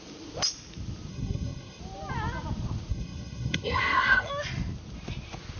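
A golf club striking the ball once, a sharp crack about half a second in, as a shot is played from the rough. A low rumble follows, and then drawn-out, wavering vocal cries, the loudest one near the middle.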